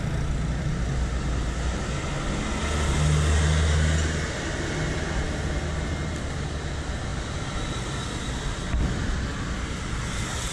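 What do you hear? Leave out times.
Road traffic passing on a busy suburban road, heard over a steady rumble of wind on the microphone.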